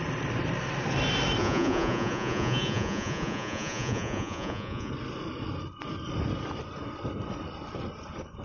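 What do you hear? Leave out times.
Wind and road noise on a moving motorbike, with its engine running and other traffic around, swelling and fading several times.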